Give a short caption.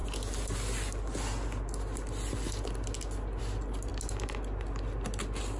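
Hands unboxing a cardboard parcel: packing tape tearing and cardboard rustling and scraping in irregular bursts.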